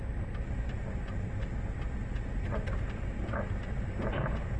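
Steady low engine and road rumble heard from inside a car's cabin, with faint ticking about three times a second. Three short louder sounds break in about three and four seconds in, the last the loudest.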